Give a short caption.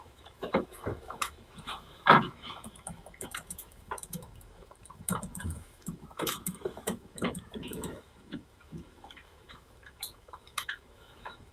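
Scattered irregular light clicks and taps of small handling noises in a quiet classroom.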